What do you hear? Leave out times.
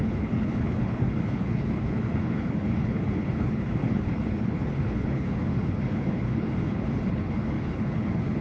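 Steady cabin noise inside a flydubai Boeing 737 on approach: the constant roar of the jet engines and rushing air, with a low steady hum and a fainter high whine running through it.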